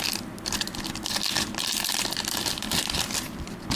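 Foil booster-pack wrapper crinkling in the hands as the cards are pulled out, in irregular crackles with a couple of sharper snaps near the end.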